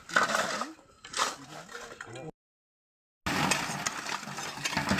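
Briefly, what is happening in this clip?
Several steel shovels scraping and digging into stony red earth, with stones and gravel clattering off the blades.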